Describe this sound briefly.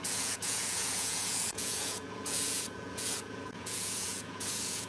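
Pneumatic gravity-feed paint spray gun spraying in many short hissing bursts as the trigger is pulled and released.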